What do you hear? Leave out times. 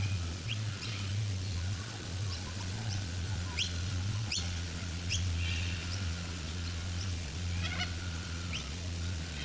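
Outdoor ambience: scattered short bird chirps and ticks over a steady low hum.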